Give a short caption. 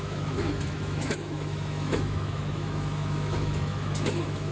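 ATM 920W automatic packing machine with its multihead weigher running.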